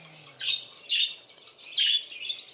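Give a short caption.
Budgerigars chirping and warbling.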